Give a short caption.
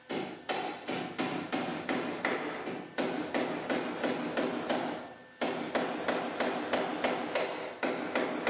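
MIG welder arc crackling in one long steady run on car body sheet metal, welding in a package tray extension.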